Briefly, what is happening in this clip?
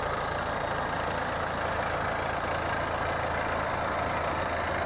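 BMW 120d's four-cylinder turbodiesel idling steadily.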